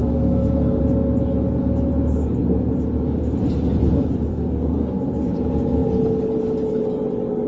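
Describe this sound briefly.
2004 New Flyer D40LF transit bus, with a Cummins ISL diesel and ZF Ecomat II automatic transmission, heard from inside while under way.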